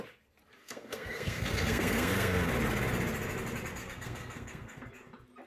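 Briggs & Stratton 140cc single-cylinder lawn mower engine, pull-started on a squirt of starting fluid: it fires about a second in, revs up, then fades away over a few seconds as the fluid burns off. Running only on starting fluid shows it is a fuel delivery problem, typically a carburetor gummed up by old fuel.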